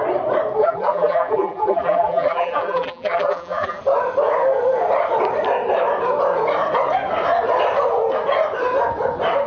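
A large pack of shelter dogs, mostly Thai breed, barking together from their kennels in a continuous, loud, overlapping chorus, with a brief lull about three seconds in.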